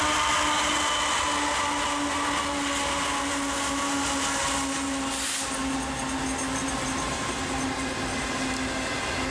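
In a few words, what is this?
freight train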